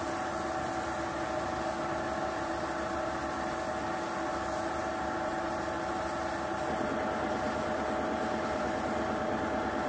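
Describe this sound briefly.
CNC lathe turning a metal mould blank under flood coolant: a steady machine whine from the spindle and cut over a constant spray hiss.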